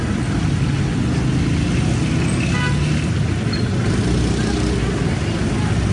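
Chapli kebabs deep-frying in a large karahi of oil, a steady sizzle over a low rumble of street traffic, with a brief faint voice or tone about halfway through.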